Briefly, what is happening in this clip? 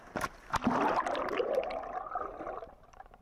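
Water splashing and gurgling around a camera at the waterline as it dips in and out of the surface.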